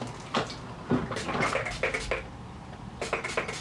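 Pump-spray bottle of body mist being sprayed in several short hissing bursts, a few of them close together near the end.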